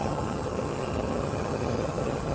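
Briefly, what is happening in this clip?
Refrigeration condensing unit running steadily: the condenser fan's rush of air and the compressor's hum, loud and unchanging.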